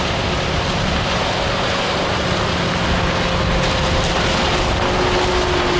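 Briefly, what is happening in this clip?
Heavy harvest machinery running steadily, with wind buffeting the microphone.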